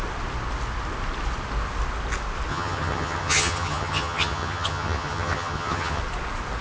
river Savinja, Celje, Slovenia - autumn evening
bats, dry leaves, plane trees, walkers, grey heron, water flow ...